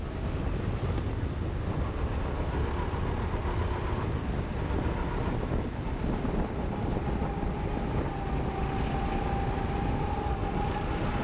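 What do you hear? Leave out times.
Onboard sound of a 9 hp go-kart engine running hard.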